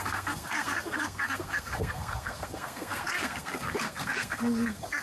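A flock of ducks quacking in quick, overlapping calls.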